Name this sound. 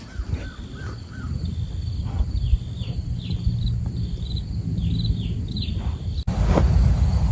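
dog chewing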